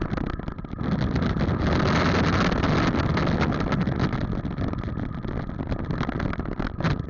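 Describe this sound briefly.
Dirt bike engine ridden hard and very loud, close to the microphone and crackling with distortion.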